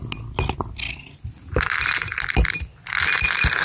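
Dry cat biscuits rattling into a cat's food bowl in two pours, the second longer and louder, after a few light clicks.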